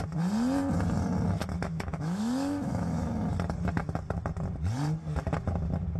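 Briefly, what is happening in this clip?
BMW N55 turbocharged straight-six revving through a valved, muffler-deleted exhaust with the valves open: a series of quick throttle blips.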